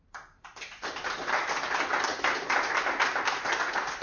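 Audience applauding: a first clap about three-quarters of half a second in, then quickly building into steady clapping from many hands.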